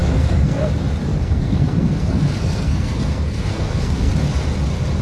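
Heavy rain on a moving vehicle, heard from inside the cabin: a steady low rumble of the vehicle and tyres on the wet road under the even hiss of the downpour.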